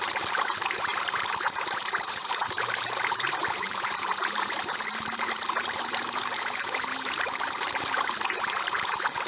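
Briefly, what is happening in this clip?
Aquarium water bubbling and trickling steadily, as from an air-stone bubble column, with an even high hiss.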